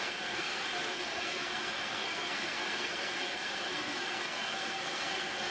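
Steady mechanical running noise with a faint hum in it, holding level and then cutting off suddenly at the very end.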